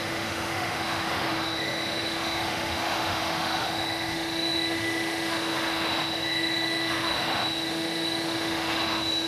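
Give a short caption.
Freshly refurbished Kerstar Max CD commercial vacuum cleaner running with a steady motor whine and rush of suction while its floor tool is pushed over a rug.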